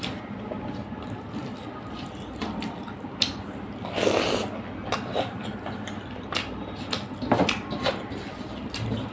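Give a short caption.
Close-up eating sounds: chewing, smacks and wet squishing as fingers mix rice into chicken curry and lift it to the mouth, with many short scattered clicks.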